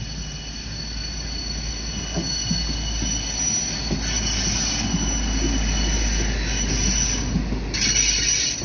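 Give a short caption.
A train rolling past, its wheels squealing in several steady high tones over a low rumble.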